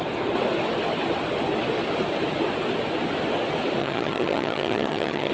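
Shallow river flowing and rushing over rocks, a steady even rush of water.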